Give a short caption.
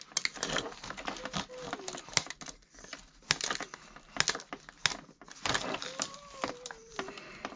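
A vertical blind wand scraping and knocking inside a clogged Bissell PowerForce vacuum hose as it is pushed in to work loose the packed debris: irregular clicks, rattles and scratchy rustling.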